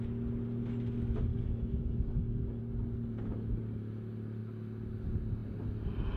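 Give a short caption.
Case 2294 tractor's diesel engine working steadily under load while pulling a Hesston 4900 large square baler through straw.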